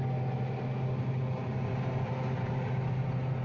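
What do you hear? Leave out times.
Combine harvester running steadily while harvesting alfalfa seed, heard from inside the cab: a loud, even machine drone with a strong low hum and a faint steady whine above it.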